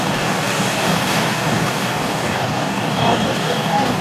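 Steady outdoor background noise like road traffic, with faint voices near the end.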